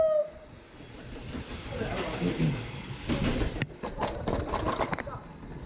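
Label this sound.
shout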